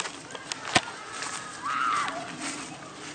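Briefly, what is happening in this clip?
Footsteps and rustling through grass while walking a dog on a leash.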